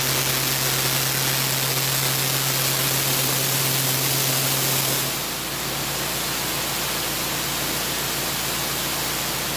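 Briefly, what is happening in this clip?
Pressure washer with a turbo (rotary) nozzle firing: a loud, steady hiss of high-pressure water over the machine's steady hum under load.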